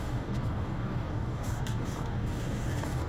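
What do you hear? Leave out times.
Steady low background rumble with a few faint, brief clicks.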